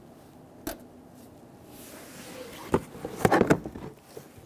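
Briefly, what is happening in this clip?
Hands routing a wheel-speed sensor wire through a wheel well: irregular clicks and taps as the wire's plastic clips are pressed into the plastic fender liner.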